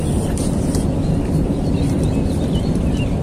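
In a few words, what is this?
bird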